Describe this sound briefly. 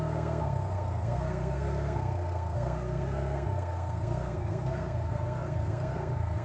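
Vector 500 4x4 UTV's engine pulling away and speeding up.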